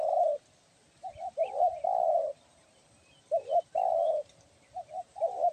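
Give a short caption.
Spotted dove cooing over and over, loud and repetitive.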